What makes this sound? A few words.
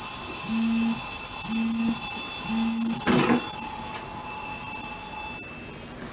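phone alarm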